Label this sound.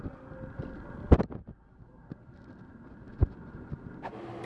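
wind noise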